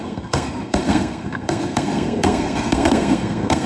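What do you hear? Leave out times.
Fireworks display: a quick, irregular run of sharp bangs and cracks from bursting aerial shells.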